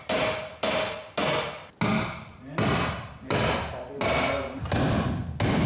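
Hammer blows on a steel rebar stake, driving it into the ground as a dome anchor. The strikes come steadily, about one and a half per second, each with a brief metallic ring.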